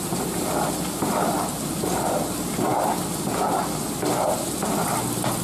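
A spoon scraping chopped bell pepper and celery off a flexible plastic cutting board into a skillet, in a string of short scraping strokes, over onions sizzling in the pan.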